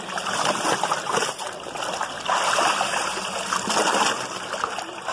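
Wet hides being pulled and turned by hand in a stone vat of muddy liquid, the liquid sloshing and splashing in several irregular surges.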